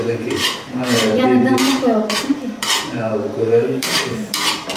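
Metal slotted skimmer clanking and scraping against the sides of an aluminium pot as plov rice is stirred and turned over, in a string of irregular strokes.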